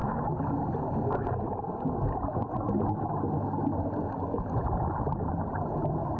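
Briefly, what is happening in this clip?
Underwater sound picked up through a camera's waterproof housing: a steady, muffled rush and rumble of water with the bubbling of scuba divers' exhaled air.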